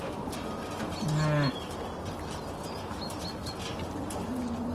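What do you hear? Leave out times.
Zwartbles sheep bleating.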